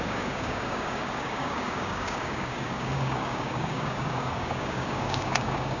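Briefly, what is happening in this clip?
Steady road traffic and engine noise.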